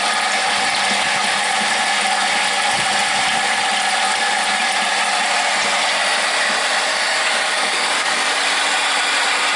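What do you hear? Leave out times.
Chemical power-flushing rig's pump running steadily, circulating dark, sludge-laden water from a closed heating circuit back into its open tank. It makes a constant hum with a rushing noise over it.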